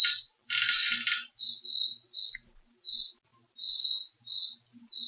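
A bird chirping: short, high calls at irregular intervals, with a scratchier call about a second in.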